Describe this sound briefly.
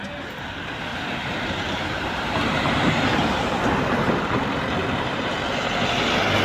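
A road vehicle driving past.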